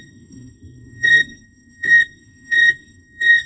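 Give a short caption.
Garrett handheld metal detector beeping as it is passed over an elephant's skin: seven short, high beeps, coming faster after the first two. The detector is signalling metal under the skin, the lodged bullet.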